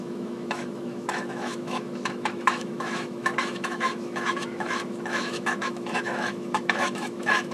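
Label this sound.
stirring utensil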